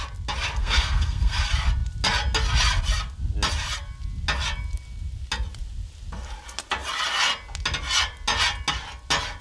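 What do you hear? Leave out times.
Bacon fat sizzling on a hot steel flat-top griddle.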